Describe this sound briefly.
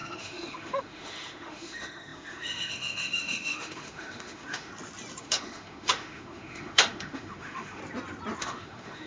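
Chickens clucking.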